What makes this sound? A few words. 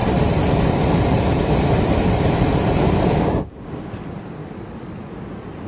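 balloon burner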